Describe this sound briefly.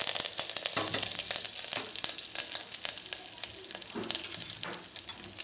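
Crushed garlic, curry leaves and dried red chillies dropped into hot sesame oil in a tempering.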